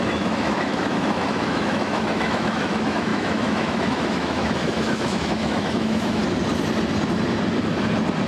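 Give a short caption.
A mixed freight train of covered hoppers, tank cars and boxcars rolling past at close range: a steady, loud rumble of steel wheels on rail.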